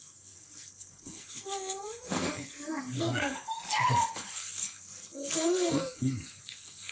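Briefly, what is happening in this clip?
Short bursts of voice, a young child's high-pitched calls among them, with rustling and a few soft knocks from a blanket being handled on a bed.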